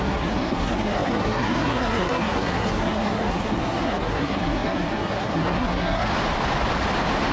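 Steady rushing noise, growing a little louder and brighter about five seconds in.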